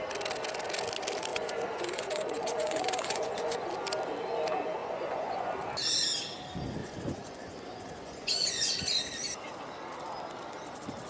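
Grass and weeds being torn up by hand: a dense crackling rustle of snapping stems and roots. About five and a half seconds in it gives way to a stick broom sweeping dry soil, two short swishes some three seconds apart.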